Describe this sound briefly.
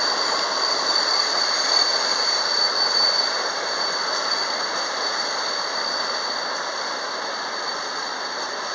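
Freight train rolling past.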